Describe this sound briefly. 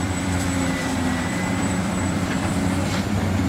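Large diesel engine of a Caterpillar hydraulic excavator running steadily with a deep, even hum. A faint, thin high whine runs over it.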